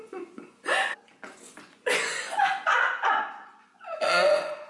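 A woman laughing in short bursts, with breathy gasps between them.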